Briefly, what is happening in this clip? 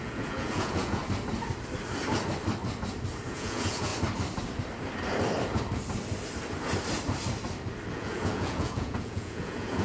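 Loaded coal train's hopper wagons rolling past close by: a steady heavy rumble with the clickety-clack of wheels over rail joints.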